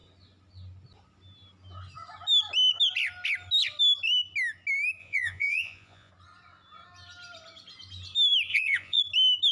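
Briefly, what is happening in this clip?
Oriental magpie-robin singing.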